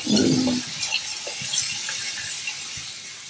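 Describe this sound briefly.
Kielbasa, onions and mushrooms sizzling in a frying pan, with light clicks and scrapes of a wooden spoon stirring them.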